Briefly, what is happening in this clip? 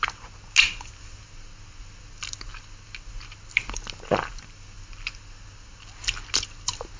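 Close-up mouth sounds of a man sucking on a lollipop: scattered wet clicks and smacks.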